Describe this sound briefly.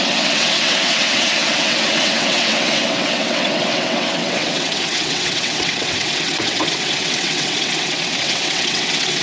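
Shrimp sizzling in hot oil in a nonstick frying pan, a dense steady hiss, over the steady roar of the camp stove's burner.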